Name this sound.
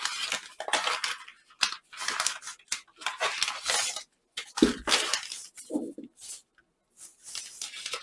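paper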